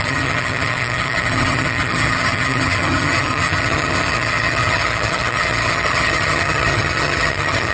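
Countertop blender with a glass jar running at a steady speed, blending a thick green smoothie: a steady motor hum with a high tone over the churning of the contents.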